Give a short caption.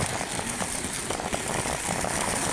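HO-scale model train running along its track, heard up close: a dense rattle of wheels and motor full of fine clicks.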